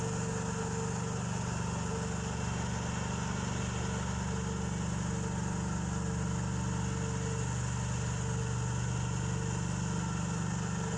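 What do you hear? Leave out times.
Conrad C32 mist cannon running on a truck bed, its generator engine and big fan making a steady, unchanging hum while it blows water mist.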